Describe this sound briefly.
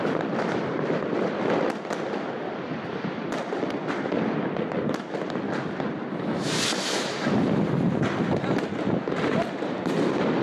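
Many fireworks and firecrackers going off at once: a dense, unbroken crackle of bangs.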